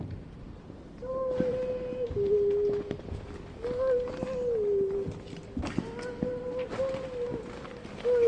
saint Jijli church, Husova street
singing in the church
Prague 1-Old Town, Czech Republic, 4 November 2011, 16:45